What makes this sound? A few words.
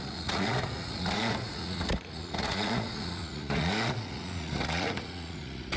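car engine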